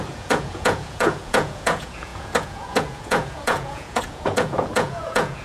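Hand hammer striking the wooden planks of a pallet-built hut, about sixteen sharp blows at a steady two to three a second, with a brief pause a little after one and a half seconds in.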